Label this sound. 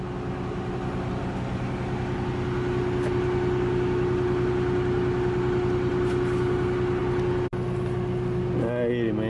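impact wrench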